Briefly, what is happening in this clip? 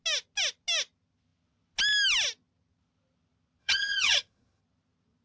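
Crakes (tikusan), of the kind pictured as white-browed crakes, calling in a busy chorus of rapid, chattering runs of short arched notes, several birds overlapping.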